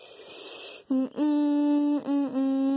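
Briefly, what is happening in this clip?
A child singing a dramatic "dun dun dun" tune in groups of short, held notes, several bursts of three or four notes with pauses between.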